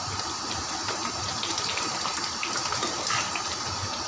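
Thick tomato gravy with kofta simmering in a pan while a wooden spoon stirs it: a steady hiss with many small scattered pops of bubbles.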